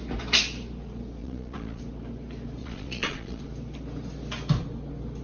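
Scattered knocks and clicks of kitchen handling, such as cupboard doors and pots being moved, the loudest about half a second in and two close together near the end, over a steady low hum.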